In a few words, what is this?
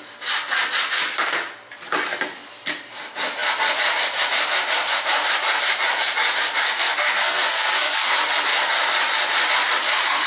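sandpaper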